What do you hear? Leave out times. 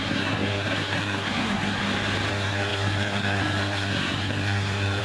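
Diesel multiple units at a station platform.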